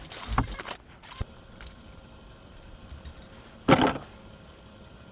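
A bass just swung aboard, flopping and being handled on the boat's carpeted deck: a few knocks and clatters in the first second or so, and a louder scuffle about four seconds in.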